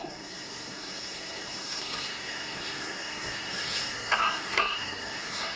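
Cooking oil poured from a cup into an empty non-stick pot, under a steady hiss, with two short ringing clinks of the cup against the pot about four seconds in.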